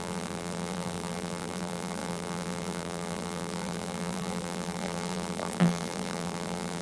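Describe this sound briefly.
A steady low electrical hum under quiet room tone.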